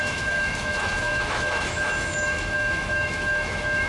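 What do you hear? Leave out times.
Stopped CSX freight train of covered hopper cars, with a steady high ringing tone and a few light metallic clicks.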